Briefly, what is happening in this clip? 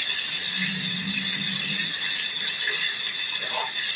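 Hot oil sizzling and crackling steadily around a whole breaded chicken deep-frying in a pot, with a few faint pops.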